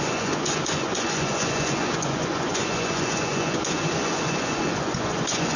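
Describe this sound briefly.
TIG welding arc on steel square tubing.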